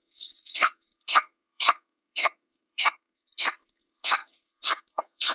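River otter chewing and crunching food: sharp crunches about two a second, at a steady pace.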